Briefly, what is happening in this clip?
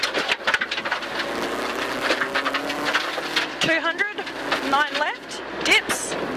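Rally car's engine heard from inside the cabin, running hard and rising and falling in pitch through gear changes, with tyre noise and gravel clattering against the underbody.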